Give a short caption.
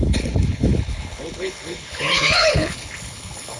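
Children's high-pitched voices calling out in several short bursts, with low rumbling noise in between.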